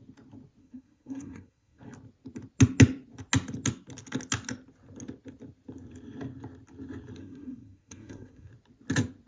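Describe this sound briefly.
Hot Wheels die-cast toy car pushed back and forth by hand on a hard tabletop.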